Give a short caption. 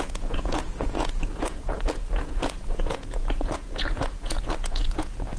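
Close-miked eating: rapid crunchy bites and chewing of a pink strawberry-shaped treat.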